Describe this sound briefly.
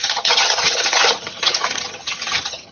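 Foil Pokémon TCG booster pack wrapper being torn open and crinkled by hand.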